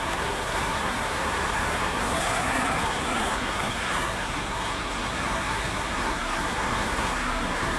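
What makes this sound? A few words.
tractor engine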